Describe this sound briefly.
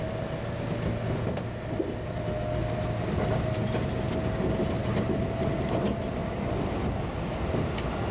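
Electric train running, heard from inside the car: the traction motors' whine climbs in pitch as the train gathers speed, over a steady low hum and rumble of running noise, with a few sharp clicks from the wheels on the rails.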